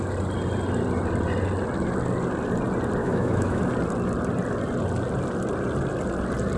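A steady low rumble over chicken frying in hot oil in an iron kadai, with faint crackles.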